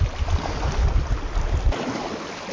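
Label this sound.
wind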